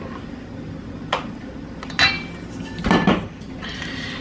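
Stainless steel mixing bowls and a silicone spatula clanking as whipped cream is scraped out: a few sharp knocks, one with a short metallic ring about two seconds in, and two louder knocks close together just after three seconds, then a brief scrape.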